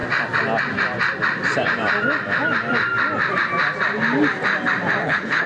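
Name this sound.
model locomotive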